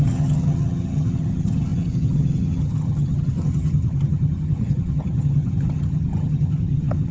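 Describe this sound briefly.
Off-road vehicle engines, a quad's and a side-by-side's, running close by.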